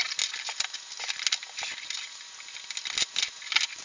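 3D-printed plastic parts and their wiring being handled and pulled apart on a tabletop: scattered light clicks, knocks and rustles, with a short plastic squeak at the start.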